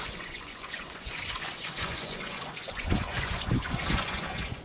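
Tap water running into a stainless steel sink as a trout is rinsed under it, with a few low knocks from handling in the basin in the second half. The water stops just before the end.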